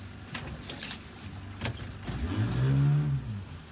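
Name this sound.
outboard motor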